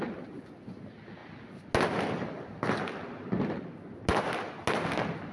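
Fireworks going off in a run of about six sharp bangs, each followed by a rolling echo. The loudest comes about one and a half seconds in, and two more come close together near the end.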